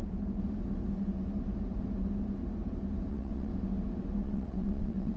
stromboli, ginostra - power station
the community at ginostra can't rely on solar power only and has to run diesel generators too.
20 October, 10:20